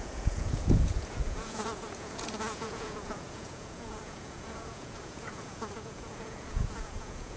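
A flying insect buzzing close to the microphone, its pitch wavering as it moves about. A few low bumps on the microphone come near the start and again near the end.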